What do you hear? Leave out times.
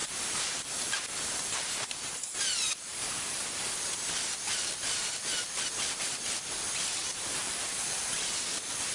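Angle grinder cutting through a steel circular saw blade.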